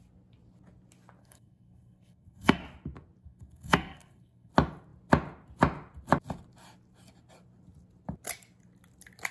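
A chef's knife slicing through zucchini onto a wooden cutting board, about six sharp chops in the middle. Near the end comes a single knock and a few lighter clicks as an egg is cracked into a ceramic mug.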